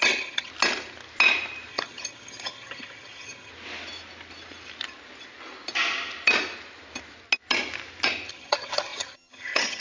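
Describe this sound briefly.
Kitchen knife scraping scales off a whole pomfret and striking a wooden chopping block, in irregular bursts of scraping broken by sharp knocks.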